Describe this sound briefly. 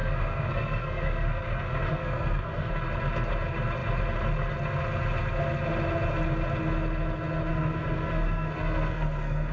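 Honda Pioneer 700-4 side-by-side's single-cylinder engine running at a steady cruising pace, with a heavy low rumble of the machine rolling over a gravel trail.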